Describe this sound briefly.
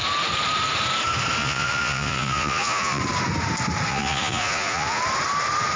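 A siren wailing slowly.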